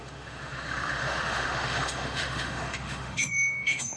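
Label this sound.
hammer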